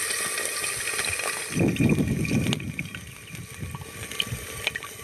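Tamarind water poured from a small clay pot into a hot clay pot of frying onions and tomatoes, a steady hiss giving way to a loud splash about two seconds in, then quieter bubbling and swirling of the liquid.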